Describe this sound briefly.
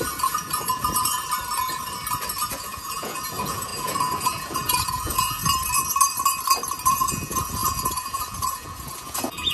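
Bells on a herd of goats clanking and jingling together without a break as the animals crowd along a dirt trail.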